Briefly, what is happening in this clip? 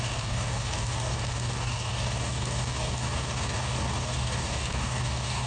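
Cessna 195's radial engine, cowling off, idling steadily with the propeller turning on its first run. The low, even engine hum holds without change.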